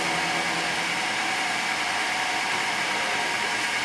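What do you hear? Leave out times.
Milling machine running steadily: an even mechanical noise with a steady high whine.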